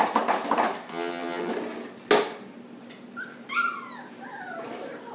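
Puppies playing on a tile floor: rapid clattering and clicking in the first second, as a plastic bottle is set down among them, and a single sharp knock a little after two seconds in. Then a puppy gives a short whine near the four-second mark.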